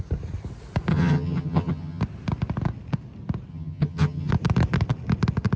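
Aerial fireworks shells bursting over the water in quick succession: a dense cluster of bangs about half a second in, then a rapid run of sharp cracks and bangs, several a second, through the last couple of seconds.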